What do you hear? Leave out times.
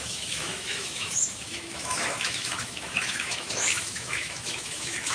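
Water from a garden hose running into an aluminium basin of clothes, with splashing and sloshing as the laundry is worked by hand.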